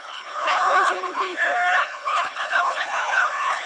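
Several people shouting at once, overlapping and unintelligible: players and spectators calling out during a rugby ruck.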